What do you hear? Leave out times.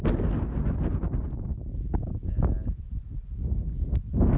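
Wind buffeting the microphone in a heavy low rumble, with a man's voice speaking at times over it.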